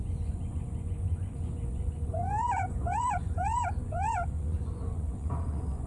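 Baby macaque crying: four high, rising-then-falling calls in quick succession about halfway through, over a low steady rumble.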